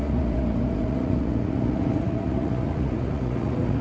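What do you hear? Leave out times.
Inside the cabin of a Scania K94UB bus under way: its 9-litre six-cylinder Scania DC9 diesel drones steadily, with road noise.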